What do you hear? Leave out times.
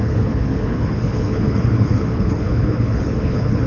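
Jet airliner cabin noise while taxiing: a steady low engine rumble.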